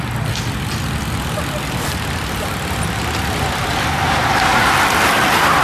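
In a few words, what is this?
bicycle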